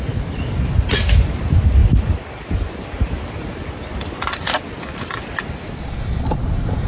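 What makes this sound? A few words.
air rifle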